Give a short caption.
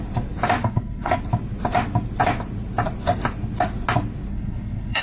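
Kitchen knife chopping pineapple into small cubes on a wooden cutting board.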